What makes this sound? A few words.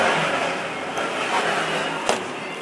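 motor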